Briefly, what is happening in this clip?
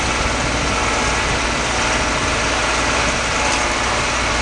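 Renault 110-14 tractor's diesel engine running steadily under load while pulling a plough through a field.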